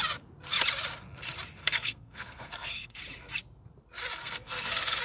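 Radio-controlled scale wrecker truck's electric drivetrain whirring in short, stop-start bursts as its tyres churn in wet mud, with brief silences between throttle pulls.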